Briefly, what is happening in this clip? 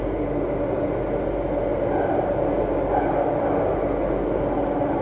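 Singapore MRT Circle Line train heard from inside the carriage while running: a steady rumble of wheels and running gear with a continuous hum.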